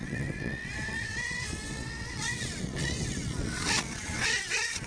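HPI Savage nitro RC monster truck's small two-stroke glow engine running at high revs, a high whine whose pitch rises and falls several times as the throttle is worked over the jumps.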